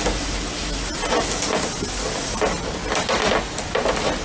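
Irregular light clicks and taps of a hand tool working at the plastic back of a flat-screen TV, with a quick cluster of clicks a little past the middle.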